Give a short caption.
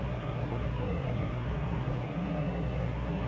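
A steady hum of several low, unchanging tones with a faint hiss above it.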